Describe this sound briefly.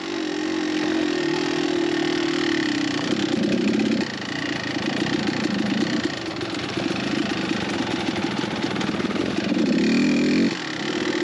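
Kawasaki KDX200 two-stroke single-cylinder dirt bike engine being ridden, the engine note rising and falling as the throttle is worked.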